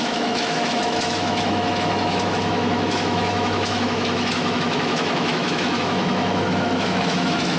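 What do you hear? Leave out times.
Animal feed pellet mill running steadily under load, pressing feed into 8 mm pellets: a constant machine hum with a few steady tones under a dense, even grinding noise.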